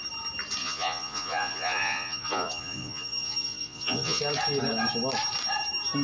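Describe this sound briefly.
People talking in bursts.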